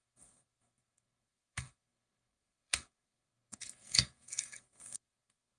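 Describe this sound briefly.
A small screwdriver prying at the plastic prongs that hold a calculator's circuit board and keypad in its case. There are scattered sharp plastic clicks.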